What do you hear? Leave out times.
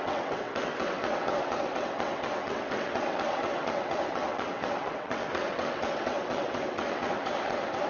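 Anyang self-contained air power hammer running continuously, its ram striking a glowing hot steel bar in a fast, even run of blows, with a metallic ring to each strike.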